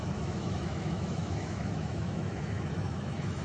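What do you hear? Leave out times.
Boeing 737 jet engines running at taxi power: a steady rushing sound with a high whine on top.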